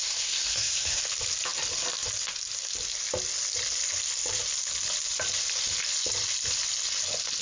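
Spices and green chillies sizzling in hot oil in a wide metal pan, stirred with a wooden spoon that scrapes and clicks against the pan now and then.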